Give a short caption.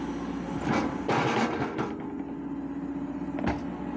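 Heavy diesel engines running steadily while a Hyundai 140 excavator loads sand into a steel dump-truck body.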